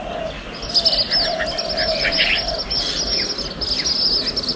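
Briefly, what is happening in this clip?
Wild birds calling around a garden bird table.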